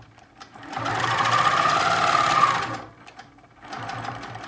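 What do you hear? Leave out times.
Longarm quilting machine stitching in stops and starts as it is guided along a ruler, the needle running fast.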